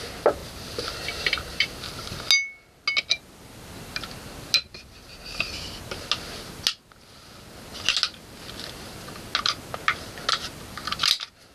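Irregular sharp metallic clicks and clinks of a Colt Model 1903 Pocket Hammer pistol being taken apart and put back together by hand: the slide, barrel and small pins knocking and sliding against each other. Several brief stretches of dead silence break up the clicks.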